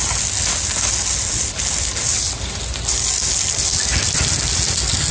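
Garden hose spray nozzle hissing steadily as water jets onto freshly sawn lumber boards, washing off caked-on sawdust.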